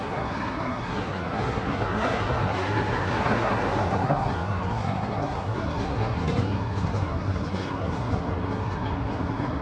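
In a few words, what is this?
freight train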